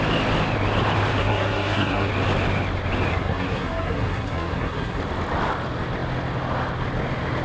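Motorcycle engines running steadily at cruising speed, a low hum under heavy wind rush over a helmet-mounted microphone.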